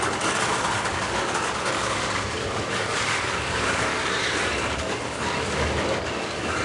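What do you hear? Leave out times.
Freight train tank cars rolling past, steel wheels clicking over the rail joints.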